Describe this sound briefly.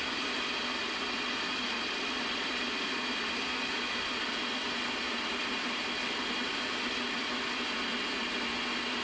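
Countertop blender puréeing a tomato sauce.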